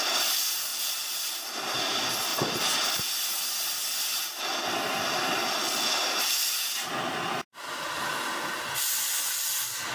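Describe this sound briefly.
Oxy-fuel heating torch hissing as its flame heats the tie-rod eye of a backhoe's steering knuckle. The hiss surges and eases.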